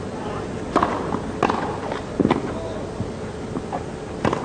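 Tennis balls struck by rackets in a grass-court rally: a serve about a second in, then a quick return and further shots, about four sharp hits in all with a quiet crowd between them.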